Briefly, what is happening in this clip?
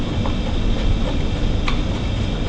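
Small countersunk screws being started into a router base with a screwdriver.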